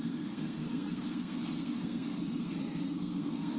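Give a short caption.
Steady low mechanical drone of machinery running, unchanging throughout.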